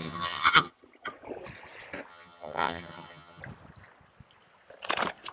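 Handling noises aboard a fishing kayak with water sloshing against the hull: a sharp knock about half a second in, then a run of clicks and rattles near the end as a fish is unhooked.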